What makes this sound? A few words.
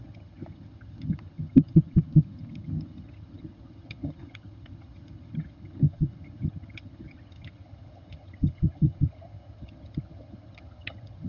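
underwater ambience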